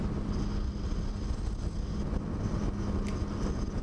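Yamaha MT-09 Tracer's three-cylinder engine running steadily at cruising speed, with wind rushing over the camera microphone.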